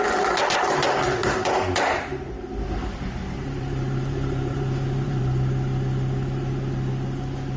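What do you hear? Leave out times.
Ford Focus RS turbocharged five-cylinder engine revved in short blips, its exhaust crackling and banging with several sharp pops as the revs fall on the overrun.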